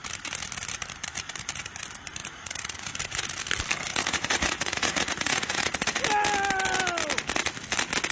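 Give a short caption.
Ground fountain firework (Santan Fireworks N1K2-Shinden Kai) burning: a steady loud hiss of spraying sparks with dense crackling throughout.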